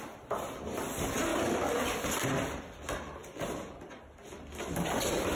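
Latex balloons rubbing and squeaking against each other, with short knocks and rustles, as hands work a twisty tie into a balloon cluster.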